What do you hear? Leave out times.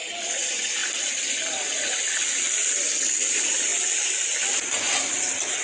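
Hot oil sizzling steadily on a large flat iron tawa around food frying in it, growing gradually louder.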